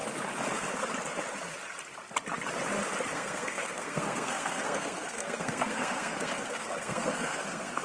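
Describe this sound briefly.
Blue plastic paddle wheels of a small hand-cranked paddle boat churning and splashing the water steadily.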